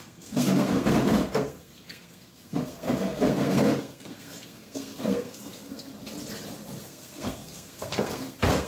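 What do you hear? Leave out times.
Kitchen sink in use: tap water running in uneven spells, with dishes and utensils knocking and clinking against each other and the sink.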